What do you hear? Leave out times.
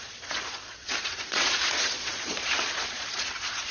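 Leaves, stems and tall grass rustling and tearing as tangled weeds and vines are pulled down by hand, in irregular bursts.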